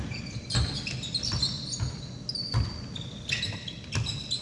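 Basketball bouncing irregularly on a hardwood gym floor during play, several dull thuds, with short high sneaker squeaks on the wood in between.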